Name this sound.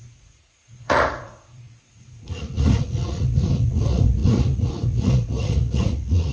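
hand saw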